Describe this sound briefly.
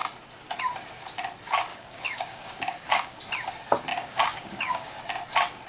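Black Forest cuckoo clock movement ticking steadily.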